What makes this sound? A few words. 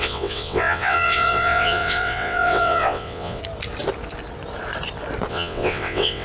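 rooster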